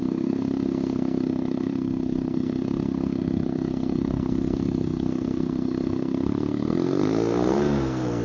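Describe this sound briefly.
Motors of a radio-controlled model Airbus A320 running as it comes in to land.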